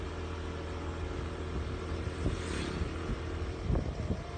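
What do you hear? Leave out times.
Motorcycle or scooter engine running steadily while riding, with wind buffeting the microphone in irregular low thumps.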